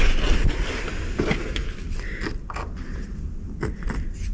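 Rustling handling noise, then scattered light scratches and clicks as a yellow marker is drawn across a rusty steel truck frame rail.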